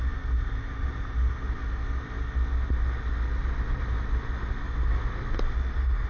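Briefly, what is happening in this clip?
A motorcycle running steadily on the road, with heavy wind rumble on the microphone from riding.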